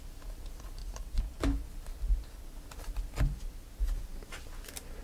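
Trading cards being handled and set down on a tabletop: faint scattered clicks and taps, with two louder knocks about one and a half and three seconds in.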